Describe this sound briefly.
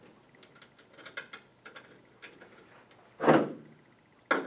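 Light clicks and taps of small metal retaining clips and hardware being handled against a light fixture's metal frame.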